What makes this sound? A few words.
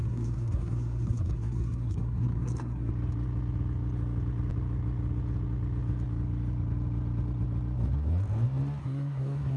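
snowmobile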